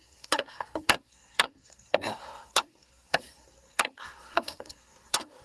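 A knife striking garlic cloves on a thick wooden chopping board: sharp knocks about every half second, with brief rustling of garlic skins between some strokes.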